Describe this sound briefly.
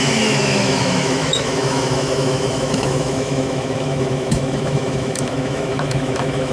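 Small CNC router's rotary-tool spindle winding down.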